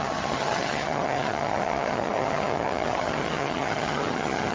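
Southern passenger train passing close by at speed: a loud, steady rush of wheels on rail and air, easing off slightly at the very end.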